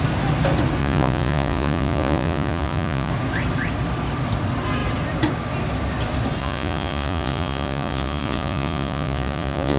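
French fries deep-frying in a wire basket in hot oil, a steady sizzle, with a few light metal clicks as the basket is handled. A low street-traffic rumble and background voices run underneath.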